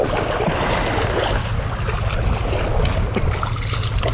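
Shallow sea water lapping and trickling gently, with a steady low rumble and a few faint clicks.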